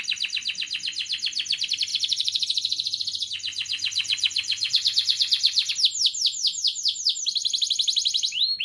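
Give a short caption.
Domestic canary singing.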